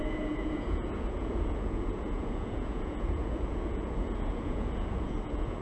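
An electric multiple-unit passenger train running through the station without stopping: a steady rumble and rush of wheels and carriages, with a high whine that stops about half a second in.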